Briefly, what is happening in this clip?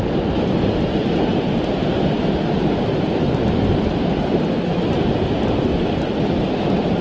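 Steady rush of a tall waterfall, even and unbroken throughout.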